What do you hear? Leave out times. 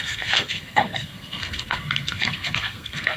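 A sheet of origami paper being folded and creased by hand: faint rustling and crinkling, broken by sharp little crackles as the folds are pressed flat.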